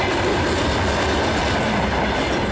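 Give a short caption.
A 2TE10M twin-section diesel-electric locomotive.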